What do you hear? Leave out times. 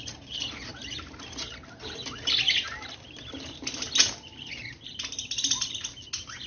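Budgerigars chirping and chattering in irregular bursts of short, high calls.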